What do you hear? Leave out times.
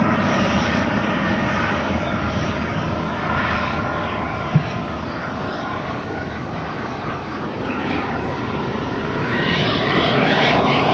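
Black Horse Viper XL RC jet's 100 mm WeMoTec Midi EVO electric ducted fan in flight.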